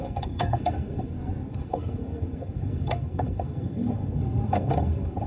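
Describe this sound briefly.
Sharp metallic clicks and taps from hand tools working the bolts of a small electric water pump, coming irregularly.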